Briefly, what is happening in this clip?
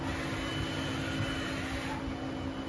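Double-turret slant-bed CNC lathe running: a steady machine hum with a faint high whine that comes and goes as the turret slides in toward the spindle.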